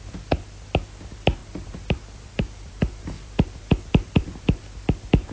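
Light, irregular clicks of a stylus tip tapping on a tablet's glass screen during handwriting, about three a second.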